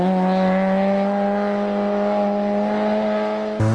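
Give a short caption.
Peugeot 106 1600 rally car's four-cylinder engine driven hard at high revs, the pitch rising and falling sharply again and again as the car climbs.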